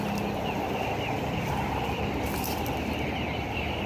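Outdoor garden ambience: a steady background hiss with faint high chirping throughout and a few soft clicks.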